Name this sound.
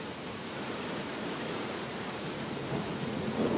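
thunder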